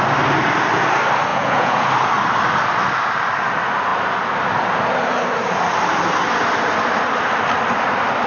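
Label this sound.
train horn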